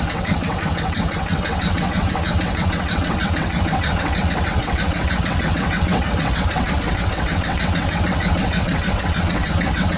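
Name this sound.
hot-bulb engine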